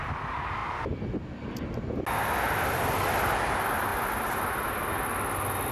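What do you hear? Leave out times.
Airbus A380 four-engine turbofan jet noise, a steady rumbling roar.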